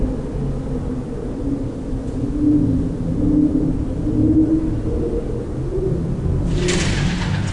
Siilotie, Oulu, Finland - Pigeons inside a defunct workshop
Pigeons calling and flying inside a defunct workshop. You can also hear cars driving by and people speaking outside the workshop. Recorded with Zoom H5 with default X/Y capsule, noise removed in post.